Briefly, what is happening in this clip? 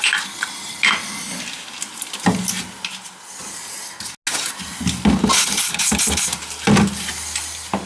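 Paper towel rubbing and wiping the porcelain base of a toilet, a long stretch of steady rubbing.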